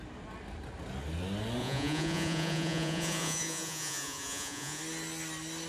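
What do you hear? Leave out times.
Street noise at a fire scene.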